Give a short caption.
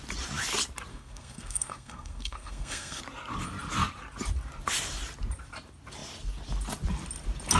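A dog making small vocal sounds during play, over rustling of bedding.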